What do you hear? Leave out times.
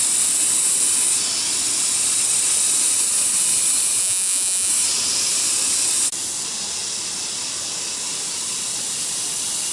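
Water boiling hard in a metal basin over a wood fire, heard as a steady high hiss with forest insects mixed in. The hiss jumps in level several times.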